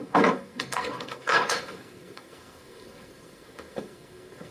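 A handful of sharp knocks and rattles as objects are handled and set down at a wooden lectern, the loudest about half a second and one and a half seconds in, then quiet with one faint click near four seconds.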